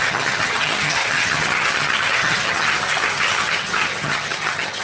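Audience applauding, a steady patter of many hands clapping that fades toward the end.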